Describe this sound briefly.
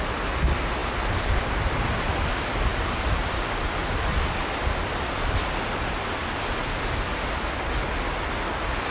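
Steady rush of river water pouring over a stepped weir, with a couple of brief low bumps on the microphone.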